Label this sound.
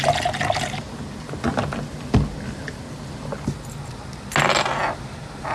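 pouring liquid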